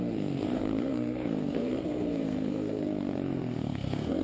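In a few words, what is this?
motocross bike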